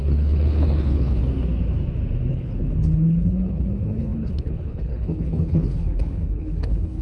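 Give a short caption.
Interior of a wide-area commuter bus under way: a steady low engine and road rumble.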